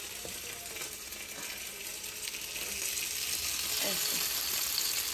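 Chicken tikka pieces sizzling in hot pans, a steady hiss that grows a little louder about two and a half seconds in.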